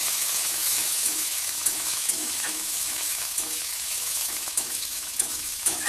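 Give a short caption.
Tempering of mustard seeds, dried red chillies, garlic and curry leaves sizzling in hot oil in a metal kadai, stirred with a metal spatula.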